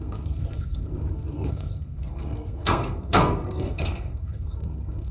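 Screw-in house-knob insulator being twisted into a wooden fence post with pliers: quiet grinding and creaking of the screw biting into the wood, with two sharp clicks about two and a half seconds in, half a second apart. A low steady rumble runs underneath.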